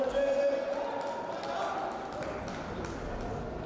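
Indistinct voices in a large arena hall, with a few short knocks and thuds.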